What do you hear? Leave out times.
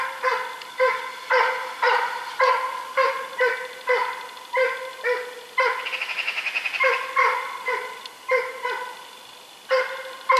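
Russian hound giving tongue on a hare's trail.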